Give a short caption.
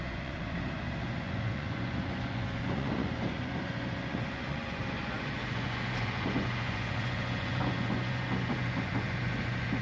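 Takeuchi TB240 mini excavator's diesel engine running steadily at idle.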